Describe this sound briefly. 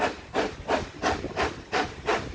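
Ivatt Class 2MT tank steam locomotive working a train toward the listener.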